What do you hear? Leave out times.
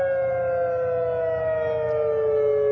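Outdoor civil defense siren sounding a tsunami warning: a steady wail whose pitch sinks slowly throughout.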